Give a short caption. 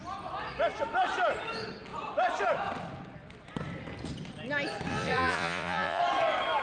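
Futsal ball being kicked and bouncing on a hardwood gym floor, the impacts echoing in the hall, amid shouts from players and spectators.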